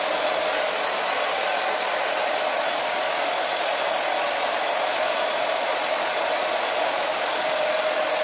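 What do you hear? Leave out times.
Handheld hair dryer running steadily.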